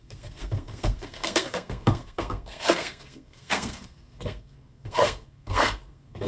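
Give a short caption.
Handling of a cardboard trading-card box and its foil-wrapped packs on a table: irregular clicks, knocks and rustles as the box is opened and the packs are taken out and stacked.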